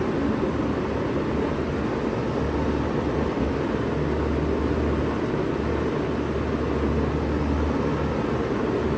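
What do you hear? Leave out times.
Bard Wall-Mount 3-ton heat pump running steadily in cooling mode: an even drone of compressor hum and condenser fan noise that holds level throughout.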